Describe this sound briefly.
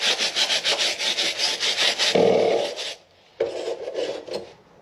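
Farrier's rasp filing a Shire horse's hoof.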